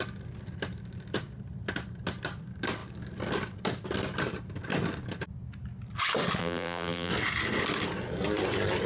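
Two Beyblade Burst tops clashing in a plastic stadium, sharp clacks coming quicker and quicker. About six seconds in comes one loud hit, then a steady rattling scrape.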